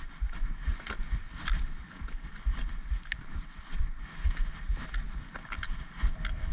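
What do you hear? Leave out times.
Gusty wind buffeting the microphone, with footsteps and the taps of a walking pole on a tarmac lane.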